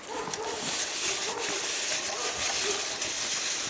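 Small wheeled push cart rolling and scraping through snow, with crunching footsteps, as one steady run of noise and a few short squeaks.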